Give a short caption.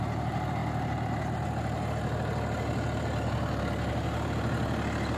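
John Deere 5210 tractor's three-cylinder diesel engine running steadily under load, driving a 7-foot rotavator set fully down into the soil.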